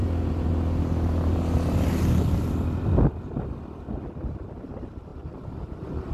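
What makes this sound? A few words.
motorcycle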